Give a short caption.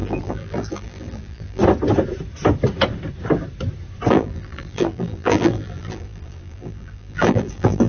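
Irregular knocks, clunks and rattles of panels and parts being handled.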